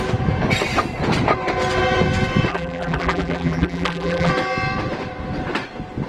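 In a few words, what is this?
train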